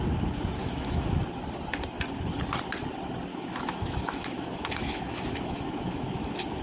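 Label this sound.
paper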